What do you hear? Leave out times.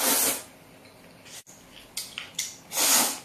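Kitchen cooking sounds.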